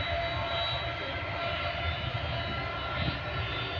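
Jet engines of a Boeing 757 airliner taxiing close by: a steady loud rumble with a high whine of several steady tones on top.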